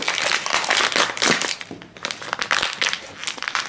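Crinkly plastic wrapper being crumpled and peeled off a small plush toy by hand: a dense, irregular run of crackles that thins out about halfway through, then picks up again.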